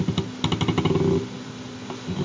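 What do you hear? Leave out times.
A 1930s folding camera being handled and cleaned.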